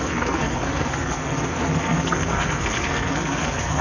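Thick chicken curry gravy bubbling steadily in a pan on the gas, with faint scattered pops.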